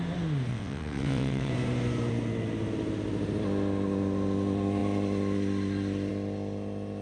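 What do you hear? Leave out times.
Motorcycle engines passing through a tight hairpin one after another. The engine pitch rises and falls as the riders roll off the throttle, change gear and accelerate out of the bend.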